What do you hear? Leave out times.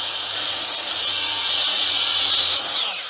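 Angle grinder grinding the pitting out of a rusty steel lawn mower blade, a steady loud whine with dense grinding noise.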